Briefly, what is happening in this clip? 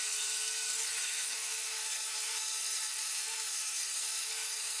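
Multi-tool belt grinder's buffing wheel running while a scratched plastic welding-helmet lens cover is pressed against it and polished: a steady whirring rub with a high whine.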